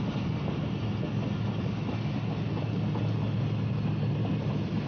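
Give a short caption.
Pakistan Railways passenger coaches rolling past close by, their wheels clicking over the rail joints in a continuous clickety-clack.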